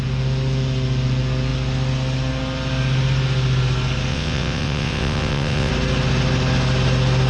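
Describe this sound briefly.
Wright Stander stand-on zero-turn mower running at mowing speed with its cutting blades spinning, a steady engine drone whose pitch shifts slightly as it works.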